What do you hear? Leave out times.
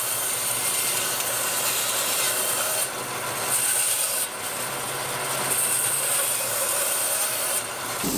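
Woodworking machinery.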